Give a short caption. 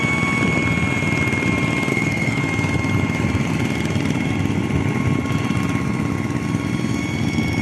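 Single-cylinder diesel engine of a two-wheel hand tractor running steadily under load as its cage wheels work a flooded rice paddy, with a steady high whine over the engine hum.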